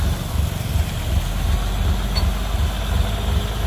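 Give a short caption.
Heavy diesel engine of earthmoving machinery running with a fast, low throb.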